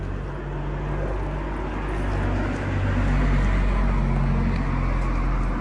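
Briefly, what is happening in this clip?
A motor vehicle passing by.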